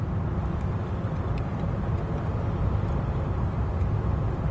île Percée, Moëlan-sur-Mer, France - Ile Percée NW
Little animals in the water and rocks, Zoom H6